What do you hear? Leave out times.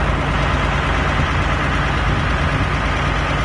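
Case 1070 tractor's diesel engine idling steadily.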